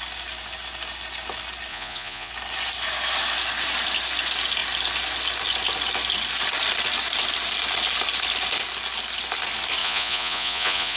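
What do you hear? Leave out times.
Pork loin rolls wrapped around long green onion sizzling in hot oil in a frying pan.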